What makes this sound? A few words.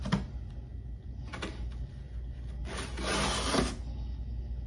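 freezer frost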